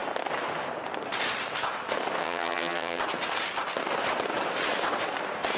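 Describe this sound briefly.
Fireworks display: aerial shells bursting in a dense, continuous run of closely spaced bangs.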